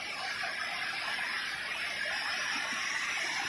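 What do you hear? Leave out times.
Grojogan Sewu waterfall: a steady rush of falling water and spray.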